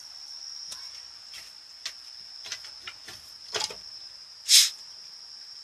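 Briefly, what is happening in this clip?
Sink cover of a pop-up camper being handled.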